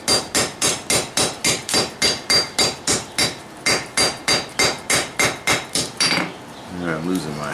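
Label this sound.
hammer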